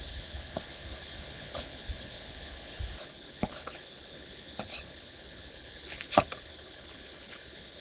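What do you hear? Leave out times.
Cleaver cutting through cabbage and striking a wooden chopping block.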